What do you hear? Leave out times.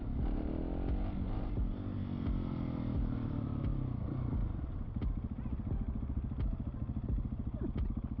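The single-cylinder engine of a Husqvarna 701 motorcycle running as the bike is ridden.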